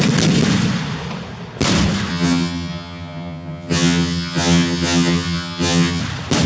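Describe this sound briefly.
Daylight fireworks display: a steady barrage of loud explosive reports, in clusters with brief lulls.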